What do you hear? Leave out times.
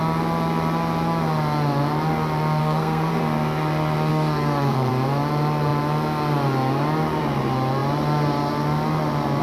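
Two-stroke chainsaw cutting into a sonokeling (Indonesian rosewood) hardwood log.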